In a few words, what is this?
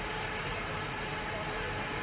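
engine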